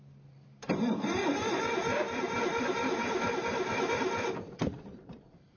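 Kohler 18 hp engine of a Hesston 180 Front Runner riding mower being started: about half a second in it kicks into loud running for some four seconds, dies away, a click, then it comes in loud again near the end.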